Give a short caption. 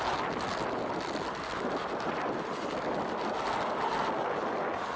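Wind rushing over a cyclist's camera microphone, mixed with road traffic noise.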